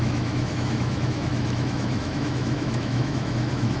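Steady low rumble and hum of a subway train running, heard from inside the car.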